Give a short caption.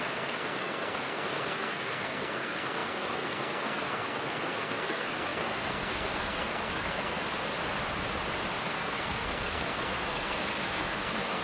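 A stream's water rushing steadily and loudly.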